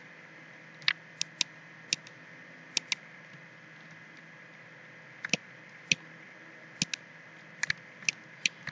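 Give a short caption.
Irregular clicks of a computer mouse and keyboard, some in quick pairs, over a steady low hum of computer and room noise.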